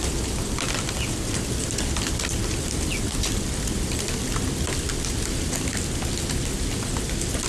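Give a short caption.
Snow crackling: a steady fine hiss dotted with many small, sharp crackles and clicks.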